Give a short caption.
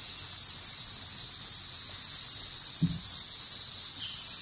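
A steady, high-pitched chorus of tropical insects droning without a break. Scattered faint short calls and a few soft low knocks come through underneath.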